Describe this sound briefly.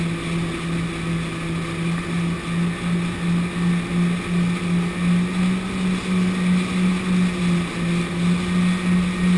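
Small motorboat's engine running steadily at cruising speed, water rushing past the hull.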